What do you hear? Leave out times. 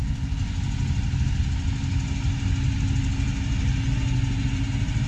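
Heavy diesel engine running steadily.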